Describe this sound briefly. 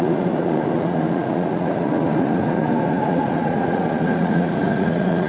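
Kintetsu 7000 series electric train with Mitsubishi IGBT-VVVF traction drive running, its inverter and motor tones gliding slowly down in pitch as the train slows for a station stop, over steady wheel and rail noise.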